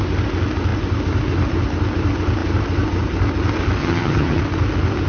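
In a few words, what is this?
truck engine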